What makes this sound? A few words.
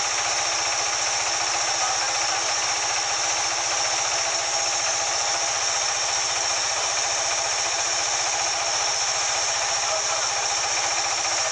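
band saw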